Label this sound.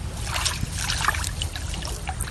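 water splashing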